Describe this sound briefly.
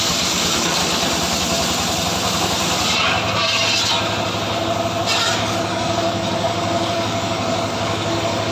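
Homemade cart-mounted circular sawmill (a srekel) with its engine running steadily while the blade rips a log lengthwise into planks.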